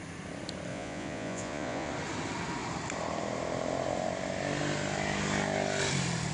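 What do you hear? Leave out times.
Motor vehicles passing on a nearby road.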